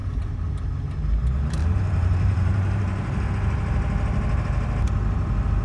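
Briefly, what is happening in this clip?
A 2002 Ford F-250 Super Duty pickup running on a test drive: steady engine and road rumble whose pitch shifts now and then, with a few light clicks scattered through.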